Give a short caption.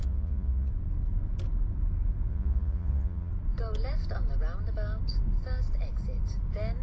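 Steady low rumble of engine and tyres heard inside a moving car's cabin.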